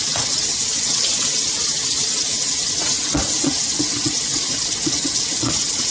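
Kitchen faucet running steadily into a stainless steel sink, with a few sharp plastic knocks as the lid of a microwave steam sterilizer is set on and pressed into place; the loudest knock comes about halfway through, and two more close together near the end.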